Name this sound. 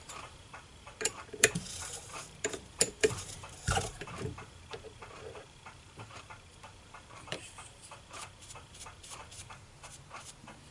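lathe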